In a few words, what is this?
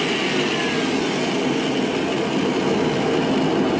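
angle grinder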